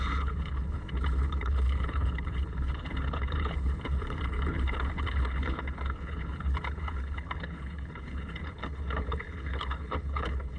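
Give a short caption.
Riding noise from a bicycle-mounted action camera in its case: a steady, heavy low rumble of wind and road vibration, with occasional sharp knocks.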